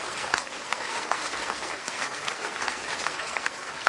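Large audience applauding steadily, many hands clapping.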